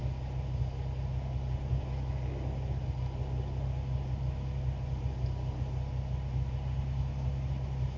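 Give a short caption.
Steady low hum of an idling car engine.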